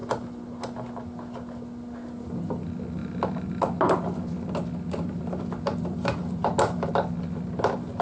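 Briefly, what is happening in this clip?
Irregular small clicks, taps and scrapes of small radio parts, screws and hand tools being handled on a workbench, over a steady low hum.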